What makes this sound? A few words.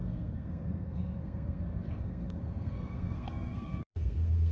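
engine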